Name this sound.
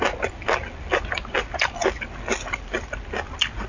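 chewing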